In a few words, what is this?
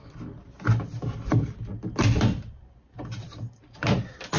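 thermostat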